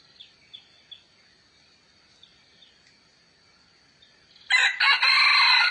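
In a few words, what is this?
rooster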